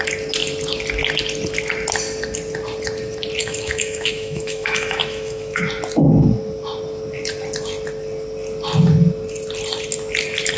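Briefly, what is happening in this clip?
Cat lapping water from a stainless steel bowl: a run of small wet licks and drips, over a steady faint hum.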